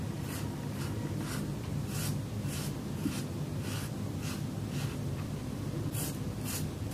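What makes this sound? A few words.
safety razor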